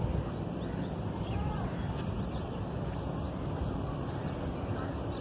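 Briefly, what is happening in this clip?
Wind rumbling on the microphone.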